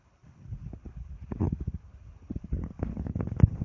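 Low, irregular rumbling with many short knocks, starting about half a second in, with a sharper knock near the end: handling noise from the phone being moved.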